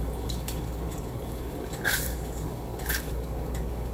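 A lemon squeezed by hand over a pot of sauce: faint squishing of the fruit and juice dripping into the pot, with two short, sharper sounds about a second apart past the middle.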